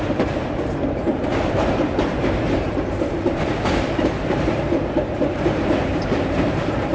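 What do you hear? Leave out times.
Coromandel Express passenger train running at speed, heard from aboard the coach: a steady rumble with the clatter of wheels on the track.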